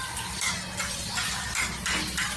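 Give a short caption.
Metal spoon clinking against a bowl and frying pan in a few sharp clicks as garlic is scooped into hot cooking oil, over a steady faint sizzle.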